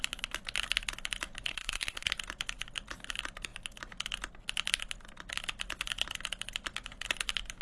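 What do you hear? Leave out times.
Steady touch typing on an AEBoards Constellation mechanical keyboard fitted with Krytox-lubed Alpaca v2 linear switches, a full FR4 plate, an O-ring mount and Hammerworks CRP keycaps. It makes a dense run of key strikes, with a few short breaks.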